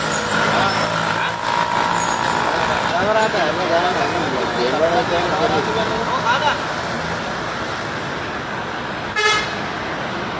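Lorry tyre being let down, air hissing steadily out of the valve. Voices come in partway through, and a short horn beep sounds near the end.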